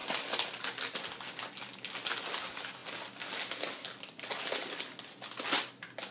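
Clear plastic sticker packaging crinkling as it is handled and pulled open, a run of quick irregular crackles with a sharper one about five and a half seconds in.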